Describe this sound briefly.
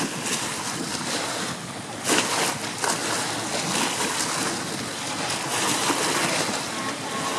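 A fleet of powerboats running past at speed: a steady wash of engine noise and churning wake water, buffeted by gusts of wind on the microphone.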